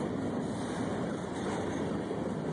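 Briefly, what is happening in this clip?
Freight train cars rolling past at close range: a steady rumble of steel wheels on the rails from covered hoppers and a tank car.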